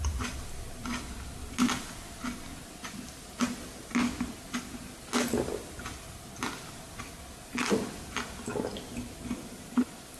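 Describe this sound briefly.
Close-miked mouth sounds of eating soft ice cream.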